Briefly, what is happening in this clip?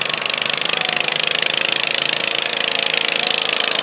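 Garden tractor engine running at a steady high speed under load, pulling a weight-transfer sled in a tractor pull.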